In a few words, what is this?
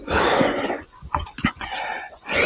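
breathing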